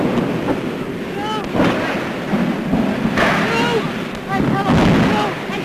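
Newsreel sound of the burning airship: a loud, rushing noise of fire with short shouted cries that rise and fall above it several times.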